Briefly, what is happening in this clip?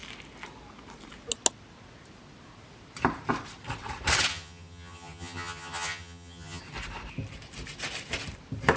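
Kitchen scissors snipping raw chicken thigh into pieces on parchment paper.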